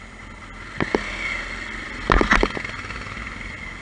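Motorcycle engine idling quietly at a stop, with a pair of sharp knocks about a second in and a louder cluster of four knocks about halfway through.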